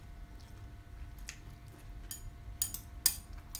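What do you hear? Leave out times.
Close-miked eating sounds.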